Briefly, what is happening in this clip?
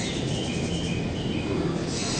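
Shonan-Shinjuku Line commuter train standing at the platform with its doors closed, its equipment giving a steady low hum.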